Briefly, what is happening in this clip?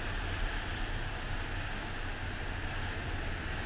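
Heavy rain pouring steadily.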